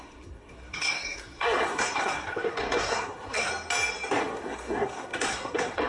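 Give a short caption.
Metal parts of a tube bender clanking and clinking as a tube is clamped into its clamping block, a rapid series of knocks, some leaving a short metallic ring.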